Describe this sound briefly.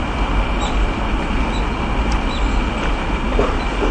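Steady low rumbling outdoor noise with a thin, faint high whine held throughout.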